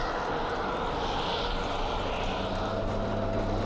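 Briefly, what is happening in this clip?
A DHC-3 Turbo Otter floatplane's turboprop engine and propeller running on the water.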